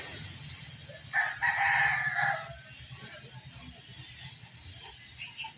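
A rooster crows once, starting about a second in and lasting just over a second.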